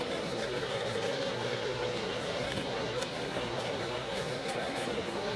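A steady engine drone that holds its pitch throughout.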